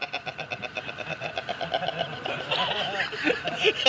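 A man laughing hard, a long fast run of rhythmic ha-ha pulses.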